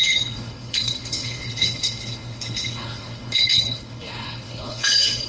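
Metal bar spoon stirring a mixed drink in a glass, clinking against the glass several times with short ringing tings. A louder glass clink comes near the end.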